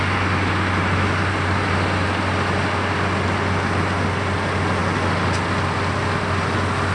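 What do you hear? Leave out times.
Fendt Favorit 926 Vario tractor running steadily under load while pulling a ROC belt windrower through cut hay, with a strong low hum.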